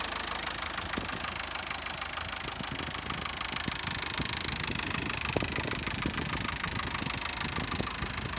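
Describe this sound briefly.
A Land Rover 2.25-litre diesel engine idling steadily.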